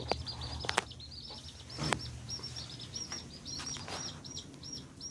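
A brood of Gold Sex Link chicks peeping continuously, many short high cheeps a second overlapping one another. A few sharp knocks come in among them, the loudest about one and two seconds in.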